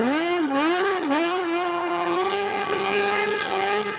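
Sport motorcycle engine revving hard, its pitch swinging up and down with the throttle through the first two seconds, then held steady at high revs.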